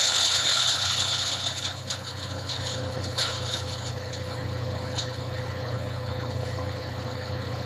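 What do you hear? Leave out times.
Vermeer BC200 disc wood chipper chewing through hand-fed branches, its engine running steadily under the noise of the chipping.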